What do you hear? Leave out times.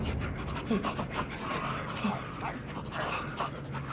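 Ragged, rasping breathing and growls from the infected passengers.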